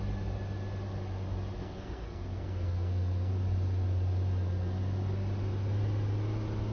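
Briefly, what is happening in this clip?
1978 Bedford M Series 4x4 fire truck's petrol engine heard from inside the cab while driving.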